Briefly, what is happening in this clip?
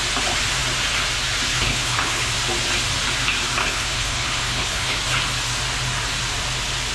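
Ginger-and-scallion crab sizzling in a pan over high heat as its sauce boils down, with occasional scrapes and knocks of stirring.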